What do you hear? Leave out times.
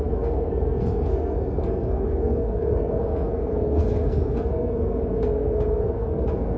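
Scania K280UD double-decker bus heard from inside the lower deck while cruising: a steady drone from its five-cylinder diesel and the road.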